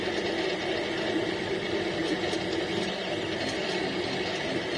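Desktop FDM 3D printer running mid-print: a steady mechanical whir of its motors, with a few faint ticks.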